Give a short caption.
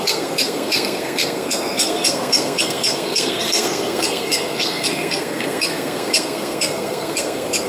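A woodpecker nestling calling from its nest hole.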